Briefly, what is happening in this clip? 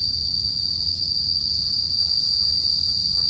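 Steady high-pitched drone of forest insects, with scattered crackles and rustles of dry leaf litter and leafy branches being stepped on and handled.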